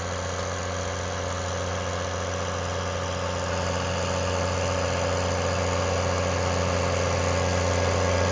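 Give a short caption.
Case IH Puma 180 CVX tractor's six-cylinder diesel engine running steadily under load while pulling a seed drill and front packer roller, growing louder as it comes closer.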